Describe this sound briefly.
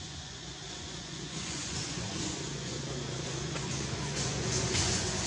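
A motor vehicle running.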